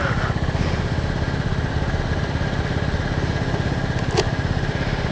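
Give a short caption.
125cc scooter's single-cylinder engine idling steadily.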